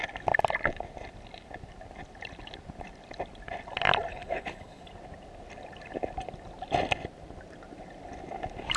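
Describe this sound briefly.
Stream water heard through a camera dipping in and out of a shallow pool.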